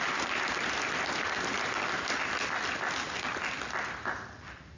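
Audience applauding, the clapping thinning out and dying away about four and a half seconds in.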